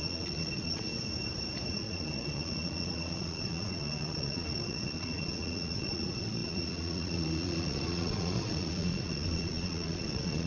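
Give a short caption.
Steady high-pitched insect drone, such as cicadas, holding one unchanging tone without a break, over a constant low rumble of background noise.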